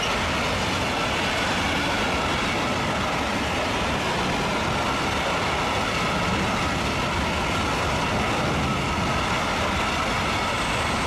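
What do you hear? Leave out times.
DB Class 152 electric freight locomotive approaching with a steady whine that grows louder.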